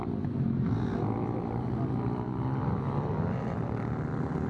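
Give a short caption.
Several pit bikes racing, their small single-cylinder engines revving up and down as they go round the track.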